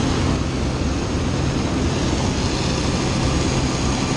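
Small propeller plane's engine and propeller in flight, a steady drone with a low hum and rushing air noise, heard inside the cabin.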